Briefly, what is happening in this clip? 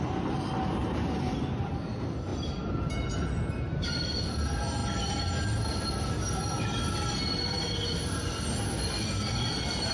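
MBTA Green Line light rail cars running through an underground station, their steel wheels squealing on the rails with several high-pitched tones that waver and shift over a steady rumble.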